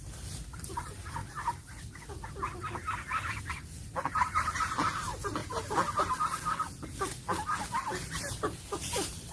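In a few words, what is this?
chicken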